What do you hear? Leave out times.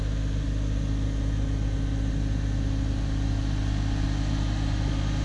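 The diesel engine of a Cat 304 mini excavator running steadily.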